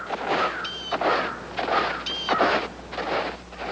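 Footsteps crunching through snow, about two steps a second, with a short high chirp from a bird every second and a half or so.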